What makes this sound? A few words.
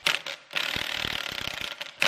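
impact wrench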